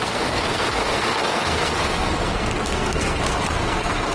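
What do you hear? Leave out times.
A 7-ton truck's engine running steadily as its tyre presses down on a stack of glass sheets.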